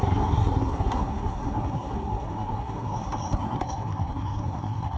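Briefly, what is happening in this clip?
2019 Royal Enfield Himalayan's single-cylinder engine running steadily while riding on a dirt road.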